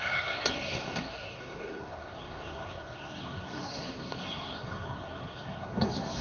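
An animal call falling in pitch over about two seconds opens the sound and is the loudest part. A slotted steel spoon clinks sharply on a steel kadai about half a second in, a faint higher chirp follows, and there are a few more knocks of the spoon near the end.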